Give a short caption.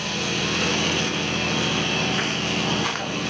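Fishing boat's engine running at a steady drone.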